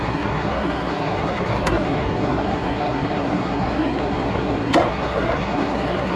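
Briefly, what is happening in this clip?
Stanko 6A82III milling machine running with a steady hum and whine as its table drive traverses.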